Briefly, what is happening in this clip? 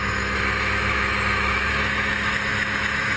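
Paramotor engine and propeller running steadily in flight.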